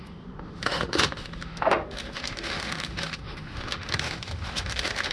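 Plastic vacuum-sealed sausage package being slit open with a knife and handled: irregular crinkling and crackling of the plastic, busier in the second half.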